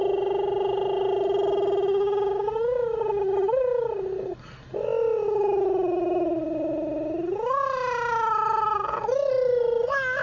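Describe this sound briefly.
A man singing wordless, long-drawn high notes, sliding up and down between held pitches.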